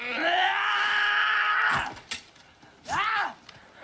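A young man's long scream, rising at first and then held for about two seconds, followed by a shorter shout about three seconds in.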